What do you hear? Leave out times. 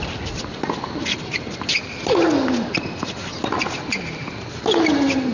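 Tennis rally on a hard court: the ball cracks off the rackets and bounces, with short grunts that drop in pitch on many of the shots. Shoes squeak briefly on the court surface between strokes.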